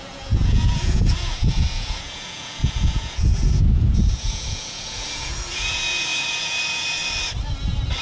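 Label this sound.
RC excavator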